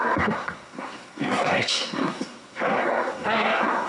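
Several short, breathy exhalations and the rustle of bodies shifting on a training mat as two grapplers reset their position.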